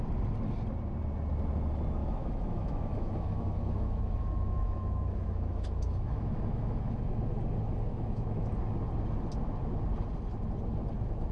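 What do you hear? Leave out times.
Semi-truck's diesel engine running with steady road noise, heard inside the cab while driving: a loud, even low drone.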